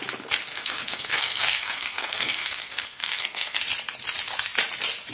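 Plastic blind-bag wrapper crinkling and tearing as it is opened by hand, a dense crackle of many small clicks.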